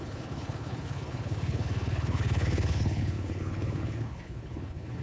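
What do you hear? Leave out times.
Carrier inverter window-type air conditioner running with a steady low hum from its compressor and fan.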